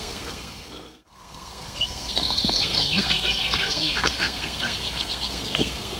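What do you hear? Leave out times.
Small wild songbirds singing.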